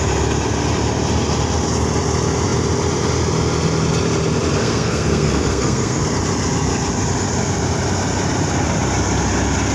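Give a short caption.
Tractor-powered wheat thresher running steadily while it threshes wheat: the machine's drum and blower running together with the tractor engine that drives it.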